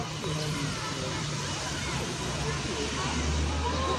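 A car driving up the street, its engine a low hum that grows stronger about three seconds in as it approaches.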